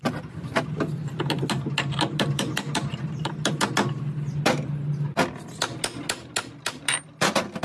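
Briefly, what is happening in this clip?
A hammer tapping a brass drift against a lathe spindle bearing, driving the bearing back into the cast-iron headstock.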